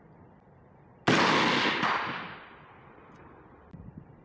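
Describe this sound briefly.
Slow, aimed semi-automatic fire from a 16-inch direct-impingement (gas) AR-15, a Geissele Super Duty Heavy Barrel shooting 5.56 77-grain OTM rounds.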